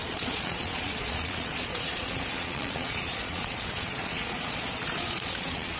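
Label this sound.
rain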